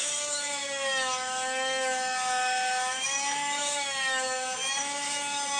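Electric oscillating multi-tool running steadily while scraping tough, hardened adhesive off a steel cross piece, a loud steady whine whose pitch sags a little twice.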